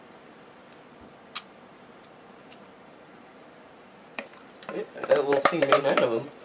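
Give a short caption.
Paper cupcake liners crinkling and rustling as they are handled and set into a metal muffin tin.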